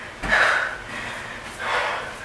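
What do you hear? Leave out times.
A woman breathing hard from exertion during a high-intensity workout.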